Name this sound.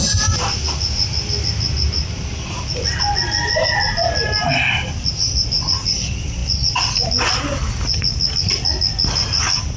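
insect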